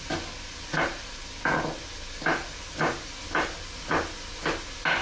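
Kitchen knife chopping a green pepper on a wooden cutting board: about ten sharp knocks of the blade against the board, roughly two a second, stopping shortly before the end.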